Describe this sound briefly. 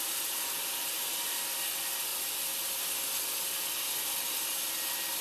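Band sawmill blade running steadily through a large, burl-covered jackfruit log: continuous sawing noise over the machine's steady hum.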